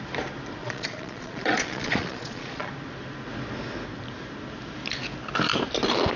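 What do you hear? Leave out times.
Crisp fuchka (panipuri) shells crunching as they are bitten and chewed.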